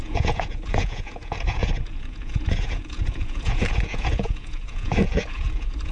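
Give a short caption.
Mountain bike riding fast down a rocky gravel trail: tyres crunching over loose stones and the bike rattling, with frequent sharp knocks from rock hits, over a steady rumble of wind on the microphone.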